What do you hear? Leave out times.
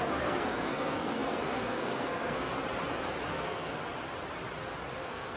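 Automatic conveyor tunnel car wash running: spinning wash brushes and water spray make a steady rushing noise.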